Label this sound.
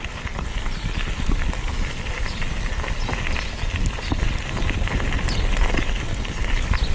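bicycle on gravel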